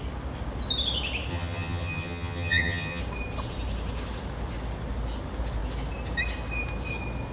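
Rainforest birdsong: a bird's run of notes falling in pitch about half a second in, then long, level whistles, each opened by a short note, twice, over faint insect chirping.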